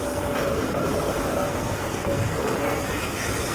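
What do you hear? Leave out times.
Goods wagons and a brake van rolling slowly past on jointed track.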